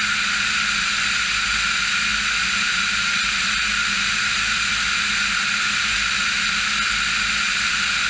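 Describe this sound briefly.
Diamond DA40 NG's Austro AE300 turbo-diesel engine and propeller running steadily in flight, an even drone with a dense hiss of airflow over it.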